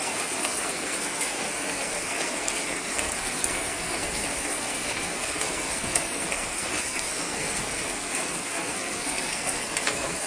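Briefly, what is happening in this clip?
Heavy rain pouring steadily onto pavement and surfaces, with scattered louder drop impacts.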